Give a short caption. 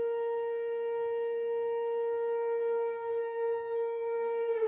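MSL-6 siren sounding a fire-brigade call-out alarm.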